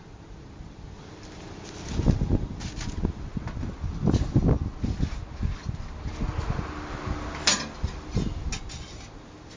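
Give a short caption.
A knife chopping yellow squash against the bottom of a stainless-steel pan.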